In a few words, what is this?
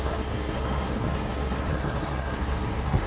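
crane engine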